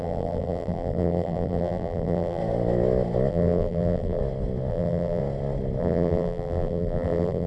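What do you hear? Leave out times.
Grom-clone mini bike's small single-cylinder four-stroke engine pulling hard under throttle during a sit-down wheelie.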